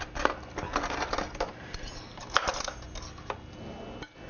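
Wooden spoon stirring rigatoni in a thick cheese sauce in a stainless steel skillet: irregular scrapes and knocks against the pan, with clinks of cutlery, thinning out near the end.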